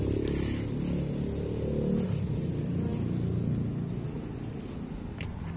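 A motor vehicle's engine running, a low rumble that fades after about four seconds, with a few light clicks near the end.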